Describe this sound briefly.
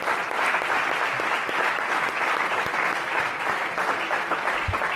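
A large seated audience applauding.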